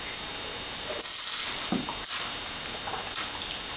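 A sip from a wine glass: a short breathy hiss about a second in, then a light knock a moment later as the glass is set down on the cloth-covered table, with a small click near the end.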